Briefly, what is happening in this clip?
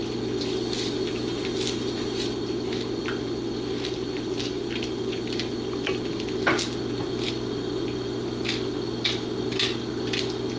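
A Pembroke Welsh Corgi gnawing a whole beef Achilles tendon chew: irregular sharp crunches and clicks of teeth on the tendon.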